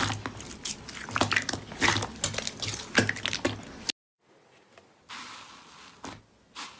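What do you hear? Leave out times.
Slime being pressed and squeezed by hand.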